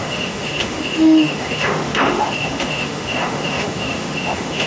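An insect chirping steadily at a high pitch, a little over two short chirps a second. About a second in comes one brief, low hoot-like call, and a few faint clicks are scattered through.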